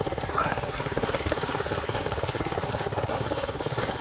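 A small engine running steadily with a rapid, even beat.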